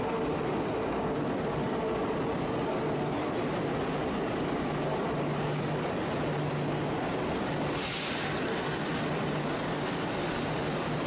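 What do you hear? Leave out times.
Kintetsu 1422 series and 2610 series electric train rolling slowly along an underground platform: a steady rumble of wheels and running gear with a low motor hum, echoing in the station.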